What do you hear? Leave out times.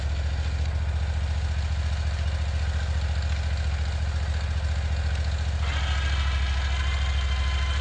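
Portable bandsaw sawmill's gasoline engine idling steadily.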